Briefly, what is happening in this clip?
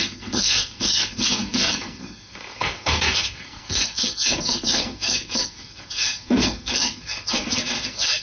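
Paintbrush scrubbing chalk-style paint onto a bookshelf: a quick run of short, scratchy bristle strokes with a few brief pauses.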